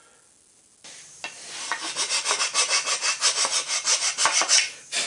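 Hand tool rasping back and forth in a slot cut through a wooden whirligig body, in quick even strokes of about six a second. It starts over half a second in and stops shortly before the end.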